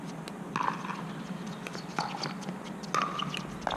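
Pickleball rally: solid paddles hitting a hard plastic ball back and forth, five sharp pocks about a second apart.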